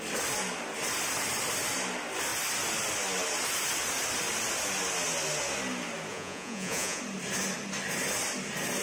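Racing Vespa scooter's two-stroke engine revved hard on a chassis dyno during a power run: short throttle blips, then a longer pull up through the revs and back down in the middle, then more blips near the end.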